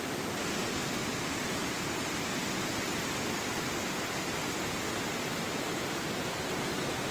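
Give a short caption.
Waterfall: river water cascading down a steep rock slab into a pool, a loud, steady rushing of white water.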